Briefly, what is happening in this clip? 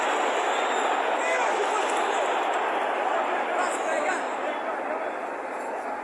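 Large football stadium crowd.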